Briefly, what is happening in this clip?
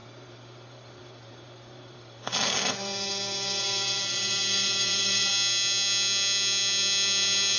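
AC TIG welding arc on aluminum: after a low steady hum.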